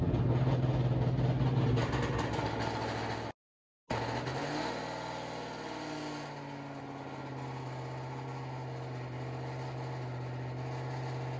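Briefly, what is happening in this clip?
Shelby GT500's supercharged V8, fitted with aftermarket cams and Corsa Xtreme exhaust, cold-starting: a brief crank.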